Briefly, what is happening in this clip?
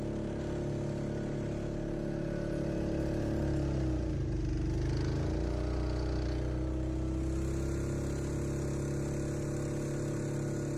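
Mokai jet-propelled kayak's small gasoline engine running steadily at speed, with the rush of water and spray along the hull.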